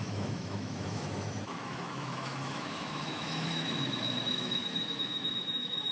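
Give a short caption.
Crankshaft-making factory machinery running with a steady high-pitched squealing whine over a noisy background.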